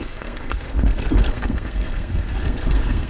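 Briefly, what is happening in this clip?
Mountain bike descending a rough dirt trail: low rumble and rattle from the tyres and frame over roots and stones.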